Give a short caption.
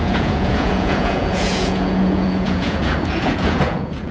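Diesel freight locomotives at work.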